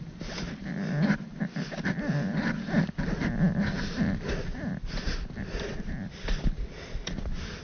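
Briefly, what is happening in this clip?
Boots crunching on packed snow in a steady walking rhythm, with trekking poles planting in the snow and the hiker breathing hard.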